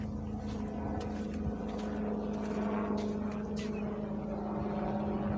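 An engine running steadily with a constant hum that holds one pitch throughout.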